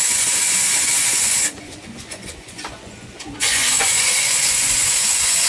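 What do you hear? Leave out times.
Power tool running in bursts with a steady hiss and a faint high whine.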